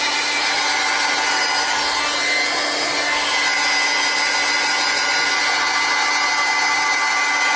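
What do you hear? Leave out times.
Handheld craft heat gun running steadily: a rush of blown air with a steady high motor whine and a lower hum, drying wet watercolour paint.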